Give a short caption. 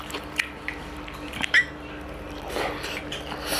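Close-up eating sounds: chewing and lip smacking with a steady run of small wet clicks, as fingers mix rice and chicken curry and lift it to the mouth.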